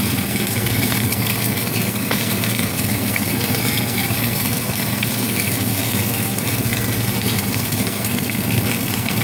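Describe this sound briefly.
Pieces of mayao fish frying in a little cooking oil in a nonstick pan: a steady sizzling hiss with scattered small pops, over a steady low hum.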